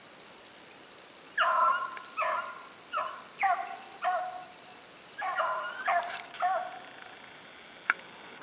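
Rabbit hounds barking as they run a rabbit's trail: about eight short barks in two bunches with a brief pause between, each dropping in pitch. A single sharp click near the end.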